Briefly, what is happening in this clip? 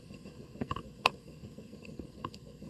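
Small tweezers tapping and clicking against a resin shaker mold and the tiny parts being placed in it: about a dozen light, irregular clicks.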